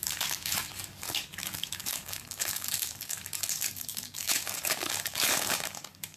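Foil wrapper of a Panini Adrenalyn XL trading-card pack crinkling as it is picked up and torn open by hand, in a dense run of crackles with the loudest rips past the middle.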